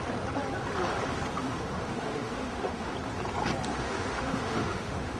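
Steady rush of wind and choppy open water heard from aboard a sailing barge under way.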